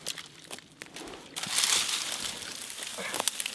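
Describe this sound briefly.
Dry branches and reeds rustling, crackling and snapping as a person pushes through bare brush.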